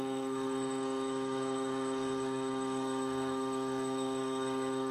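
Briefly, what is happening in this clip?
Skywalker X-8 flying wing's electric motor and propeller running at a steady throttle, heard from the onboard camera: a loud, unchanging buzzing drone.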